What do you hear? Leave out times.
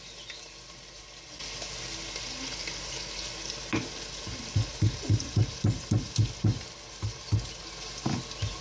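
Chopped onions sizzling in oil in a stainless steel pot, with a wooden spoon stirring and now and then knocking the pot.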